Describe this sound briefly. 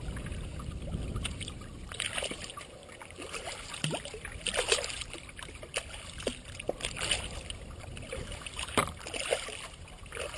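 Kayak paddle strokes in calm water.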